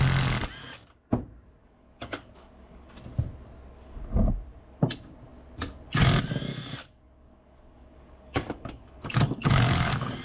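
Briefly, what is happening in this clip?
Power impact wrench zipping out the 15 mm bolts around a transfer case, in short bursts about a dozen times, each winding up and down in pitch, with metal clinks in between.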